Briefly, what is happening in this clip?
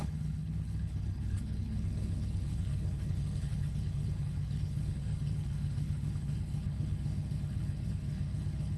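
Triumph Stag's 3.0-litre V8 running at a steady idle just after a cold start, choke still pulled out.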